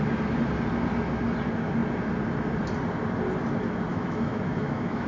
Contención Island Day 83 outer northwest - Walking to the sounds of Contención Island Day 83 Sunday March 28th
The Drive Westfield Drive Parker Avenue Elgy Road Elmfield Road Oakfield Terrace
Across from a terrace of cottages
blue builders bags
of stones
Stepped back from the road
back from the wind
an olive tree sways
North East England, England, United Kingdom, 28 March 2021